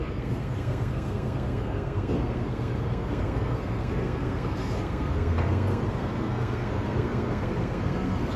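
MTR M-train electric multiple unit running through a station, a steady low rumble of wheels on rail and running gear heard from inside the car by the doors.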